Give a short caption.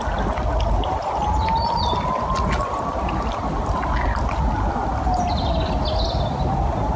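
Outdoor background: a steady low rumble under a faint tone that slowly rises, falls and rises again, with a few short bird chirps and scattered clicks.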